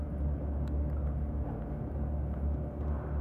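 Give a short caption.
A low, steady rumbling drone with faint held tones above it, typical of an ambient score in a thriller.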